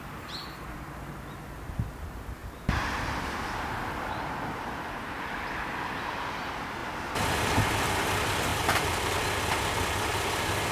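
Outdoor vehicle noise in three edited pieces, cut sharply about two and a half and seven seconds in. The last and loudest piece is a diesel railcar's engine running steadily at idle, with a low hum.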